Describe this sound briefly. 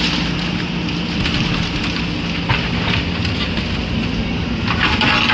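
JCB 3DX backhoe loader's diesel engine running steadily while its bucket breaks and drags concrete and brick rubble, giving irregular bursts of crunching and clattering debris.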